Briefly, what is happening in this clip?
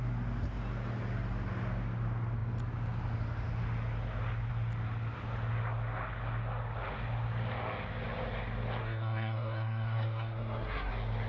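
Avro Lancaster bomber's four Rolls-Royce Merlin V12 engines droning steadily as it flies past low.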